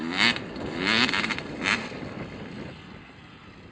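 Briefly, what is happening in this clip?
Dirt bike engine revving up and down as the bike rides the motocross track.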